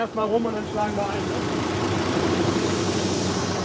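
A lorry passing close by: engine hum and tyre noise swell for a couple of seconds and then ease off. A man's voice is heard faintly at the start.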